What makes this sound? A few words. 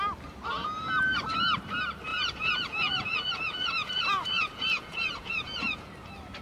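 bird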